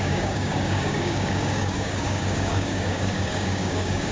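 Steady low machine hum with an even rushing noise over it, unchanging throughout.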